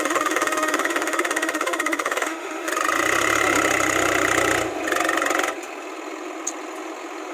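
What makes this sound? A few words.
tractor engine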